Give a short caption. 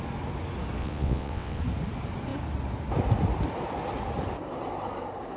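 Electric commuter train running on the tracks below a footbridge.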